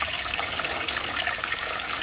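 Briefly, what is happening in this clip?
Small forest stream trickling and babbling steadily.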